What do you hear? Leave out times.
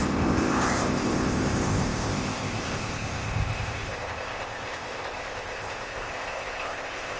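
Mercedes-Benz 2632 K tipper truck's diesel engine idling steadily.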